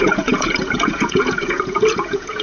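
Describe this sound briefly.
Scuba diver breathing through a regulator, picked up by the microphone in the video mask underwater.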